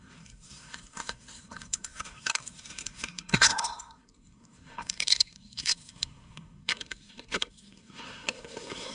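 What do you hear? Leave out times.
Small metal objects being handled, clinking and rattling in irregular bursts.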